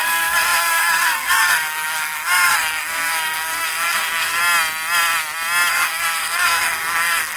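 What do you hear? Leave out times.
Small tracked mini excavator running as it works, a high engine note whose pitch wavers up and down with the changing load.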